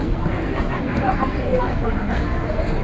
中山區集英里, Taipei City - Traditional Market
walking in the Traditional Market
Sony PCM D50+ Soundman OKM II